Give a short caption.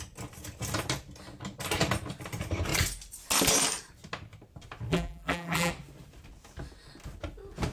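Handling sounds of someone searching a small room: irregular clicks, knocks and rattles of a door fitting, wardrobe and drawer being tried and opened.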